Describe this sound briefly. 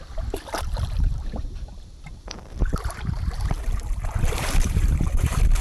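Water splashing around a jet ski as it is moved into place at the shore, with wind buffeting the microphone and a few knocks against the hull.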